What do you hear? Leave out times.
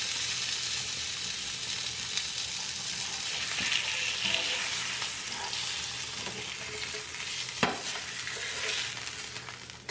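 Salmon fillet sizzling in hot oil in a nonstick frying pan as it is turned with a slotted spatula.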